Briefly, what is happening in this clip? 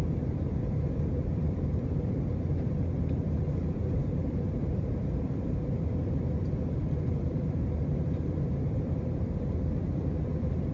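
Airbus A321-231 cabin noise during the climb after takeoff: its IAE V2500 engines and the rushing airflow give a loud, steady low rumble. A faint steady hum runs through it.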